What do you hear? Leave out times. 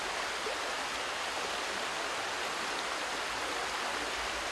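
Steady rush of flowing river water, an even hiss with no let-up.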